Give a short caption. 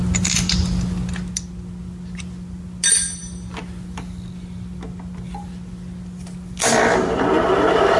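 A couple of sharp metal clinks.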